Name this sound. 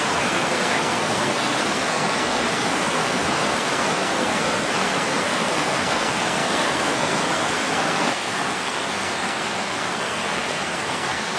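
waterfall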